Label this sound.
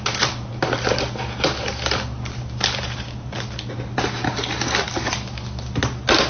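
card packs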